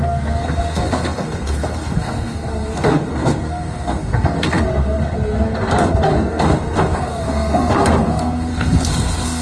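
Cat excavator running with a steady engine hum and a wavering whine while clearing brush, with a string of sharp cracks and snaps as branches break, the loudest about seven and a half seconds in.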